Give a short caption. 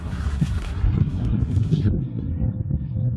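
Footsteps swishing and thudding through low leafy crop plants, with a low rumble of wind buffeting the microphone.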